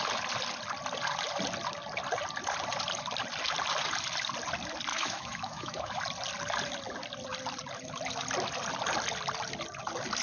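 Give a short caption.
A dense shoal of tilapia churning at the surface of a floating net cage.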